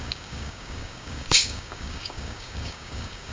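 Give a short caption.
Sharp plastic clicks and snaps from a miniature Takara Tomy A.R.T.S gashapon model pistol as its moving parts are worked by hand.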